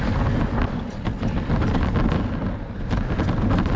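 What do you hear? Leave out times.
Wind buffeting the microphone of a camera riding on a mountain bike at race speed, over tyre noise and scattered knocks and rattles from the bike on rough ground.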